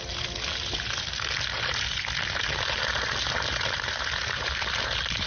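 Water running steadily as a continuous rushing hiss.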